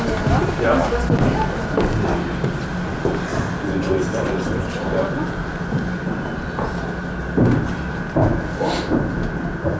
berlin, zionskirche - berlin, zionskirche, tower
zionskirche, tower, a freezing guy up there colects 1 euro from everybody who climbs up here. hum from an e-plus mobile phone antenna station.